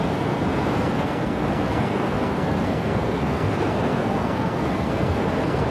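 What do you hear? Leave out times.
A fainter steady hiss.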